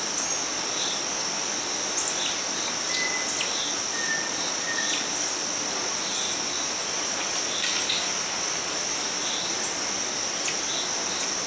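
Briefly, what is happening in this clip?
Steady, high-pitched drone of insects.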